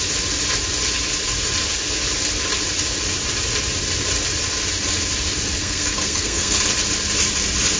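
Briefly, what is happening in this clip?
Steady hiss of steam escaping from an Instant Pot's vent, even and unchanging throughout.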